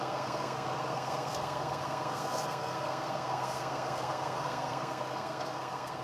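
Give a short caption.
Cabin noise inside a JR Shikoku 2600 series diesel express train running slowly into a station: a steady engine and running hum with a few faint clicks.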